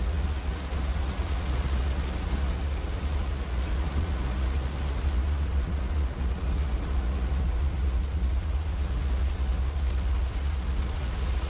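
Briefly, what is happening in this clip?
Heavy rain beating on a car's roof and windscreen, heard from inside the cabin as a steady dense hiss over a deep rumble from the car driving through the downpour.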